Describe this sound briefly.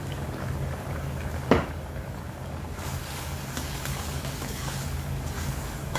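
Cabbage and broth simmering in a stainless steel wok, bubbling steadily over a low hum.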